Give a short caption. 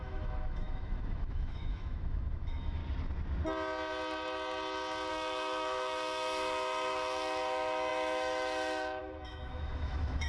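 BNSF diesel freight locomotives sounding a multi-note air horn: a short blast.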